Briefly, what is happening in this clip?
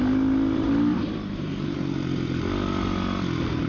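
Kawasaki KLX250 dual-sport's single-cylinder four-stroke engine running under way. Its pitch rises and falls again and again as the rider accelerates and eases off through the gears.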